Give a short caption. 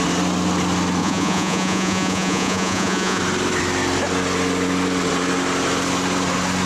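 Toro self-propelled walk-behind lawn mower's small engine running steadily with a constant drone, its control bail duct-taped down so it runs and drives with no one holding it.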